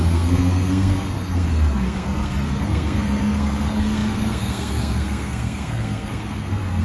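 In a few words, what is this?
bus engine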